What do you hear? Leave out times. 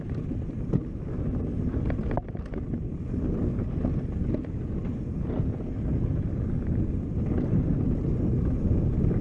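Wind buffeting the microphone and a steady rumble of tyres on a dirt singletrack as a mountain bike descends fast, with scattered clicks and rattles from the bike over rough ground.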